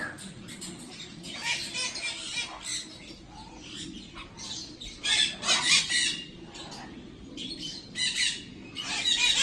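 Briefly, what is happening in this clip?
Parrots squawking in several spells of rapid, repeated calls.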